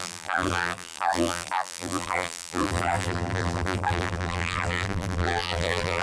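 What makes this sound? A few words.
dogs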